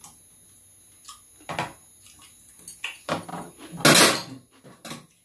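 Spoons and chopsticks clinking and scraping against bowls and a metal serving tray during a meal, in scattered short clicks, with a louder half-second clatter about three and a half seconds in.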